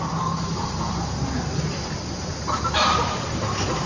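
Steady high-pitched drone of insects in the forest, with a brief animal call about three seconds in.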